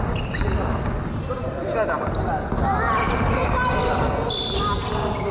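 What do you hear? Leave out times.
Volleyball being played on a wooden gym floor: the ball is struck and bounces, shoes squeak, and players call out.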